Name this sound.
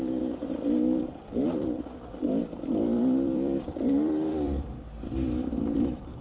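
dirt bike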